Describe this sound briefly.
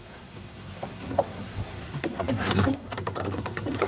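Footsteps and irregular knocks of people moving through a room.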